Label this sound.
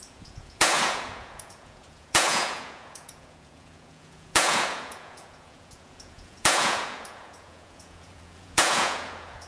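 pistol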